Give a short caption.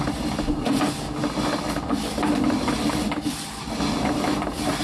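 Sewer inspection camera's push cable being fed along the line from its reel: a steady mechanical whirring with scattered sharp clicks and knocks.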